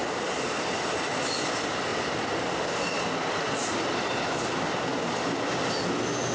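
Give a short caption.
NJ Transit push-pull commuter train of Multilevel coaches passing a station platform.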